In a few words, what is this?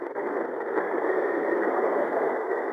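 wind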